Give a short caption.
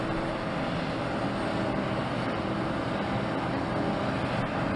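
Claas Jaguar 860 forage harvester and a New Holland T7 tractor running steadily under load while chopping maize into a trailer.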